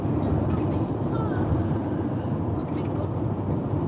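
Steady low road rumble inside a moving car's cabin at highway speed: tyre and engine noise.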